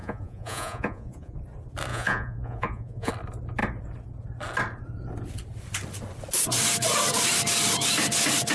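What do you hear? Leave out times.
Sandpaper rubbing on a wooden vase spinning on a lathe. After a quieter stretch with a few sharp clicks, a long run of steady noise follows, with a fast, even ticking beat.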